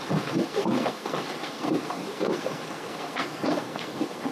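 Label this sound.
footsteps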